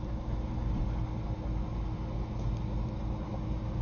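Off-road 4x4's engine running steadily, a low even drone.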